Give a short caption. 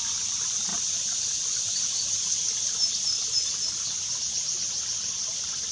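Dense dawn chorus of insects such as crickets, a steady high-pitched shrill hiss, with a few short high chirps over it.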